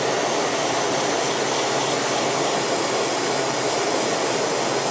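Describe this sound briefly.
Steady rushing noise of a hobby spray booth's exhaust fan together with an airbrush spraying paint.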